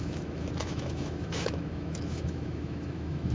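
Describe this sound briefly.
Car engine idling: a steady low hum.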